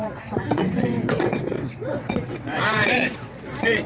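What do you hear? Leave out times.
Children's and adults' voices chattering, none of it clear.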